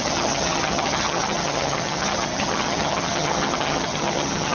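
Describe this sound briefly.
Narrow-gauge steam locomotive hissing steam loudly and steadily.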